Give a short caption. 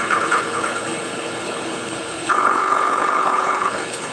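Carbide-tipped boring bar on a milling machine spindle running in reverse, its tip knocking against the block's corner on every turn as it sweeps a radius: a steady, rapid cutting chatter.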